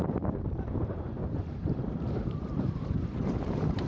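Wind buffeting the microphone: a steady low rumble, with a few short knocks about a quarter of a second in.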